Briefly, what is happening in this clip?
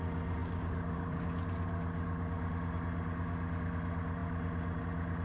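Compact track loader's diesel engine running steadily.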